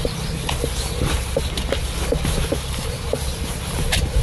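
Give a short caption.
Footsteps of a person walking over dirt and a stone-paved path: a string of light, irregular taps and scuffs over a low rumble.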